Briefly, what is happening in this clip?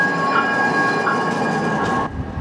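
TRAX light-rail train at a station platform: a steady high squeal over rolling rumble.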